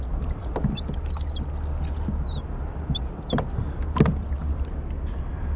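A seagull gives four high, drawn-out squealing calls about a second apart. A few sharp knocks and a steady low rumble run underneath.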